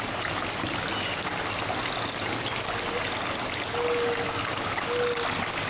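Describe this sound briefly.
Steady trickle of running water.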